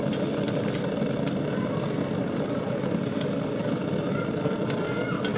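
Gas stove burner running with a steady, even rush under a pan of cooking batter, with a few light clicks.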